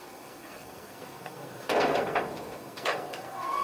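A sheet-metal gate clattering as it is pushed, about two seconds in, followed a second later by a sharp knock and a brief squeak near the end.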